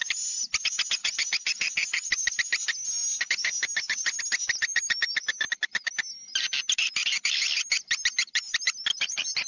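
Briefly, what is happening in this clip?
Recorded swiftlet calls used as a swiftlet-house lure. Edible-nest swiftlets keep up a dense, continuous chatter of rapid high chirps and clicking twitters.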